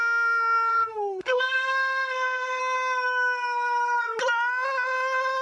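A man's long, loud, high-pitched yell held on one steady pitch, broken by a short gasp about one and a half seconds in and a brief break about four and a half seconds in, then held again.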